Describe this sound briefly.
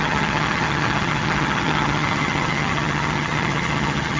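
Small stationary engine of a concrete mixer running steadily at an even speed while concrete blocks are being made.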